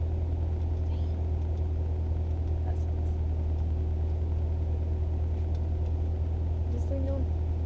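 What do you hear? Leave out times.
2015 Corvette Stingray Z51's 6.2-litre V8 idling, heard inside the cabin as a steady low rumble with a faint steady hum above it.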